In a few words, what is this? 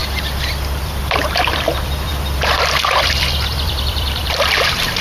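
water splashing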